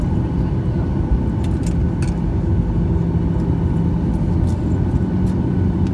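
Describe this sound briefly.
Boeing 737 cabin noise while taxiing.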